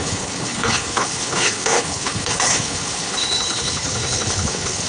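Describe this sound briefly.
Chopped onion, capsicum and tomato sizzling in oil in an aluminium kadai, stirred with a metal slotted spatula that scrapes and clicks against the pan.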